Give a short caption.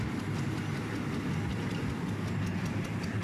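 Automatic pocket tissue production line running: a steady machine hum with a fast, regular clicking.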